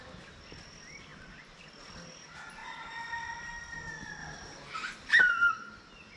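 Rooster crowing: one drawn-out crow starting about two and a half seconds in, then a louder, shorter call about five seconds in that falls in pitch.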